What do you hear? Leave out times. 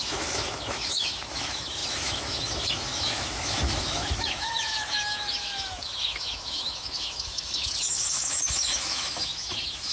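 Small birds chirping over and over, faint against quiet outdoor background noise, with a few light knocks.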